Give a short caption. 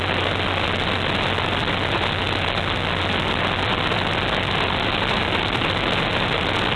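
Steady cabin noise of a turbine DHC-3 Otter floatplane in flight: the turboprop engine and propeller run at constant power, giving a strong low hum under a dense rushing noise.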